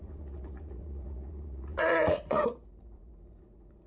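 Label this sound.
person retching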